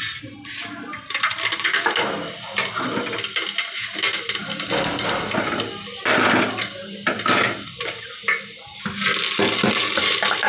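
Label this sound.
frying spices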